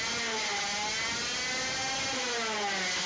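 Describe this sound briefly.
Supercharged 50cc two-stroke engine running hard on a dyno.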